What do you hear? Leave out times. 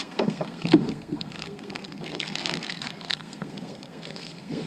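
Thin clear plastic bag crinkling and rustling in gloved hands, with irregular crackles.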